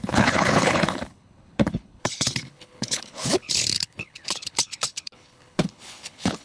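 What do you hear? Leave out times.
A cardboard shipping box being opened by hand: packing tape ripping, cardboard flaps tearing and creaking, and crumpled newspaper packing rustling.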